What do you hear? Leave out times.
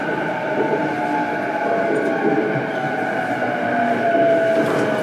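On-board running sound of a JR East E233-7000 series electric train's motor car: the traction motor and inverter whine falls slowly in pitch as the train slows, over a steady rumble of wheels on rail.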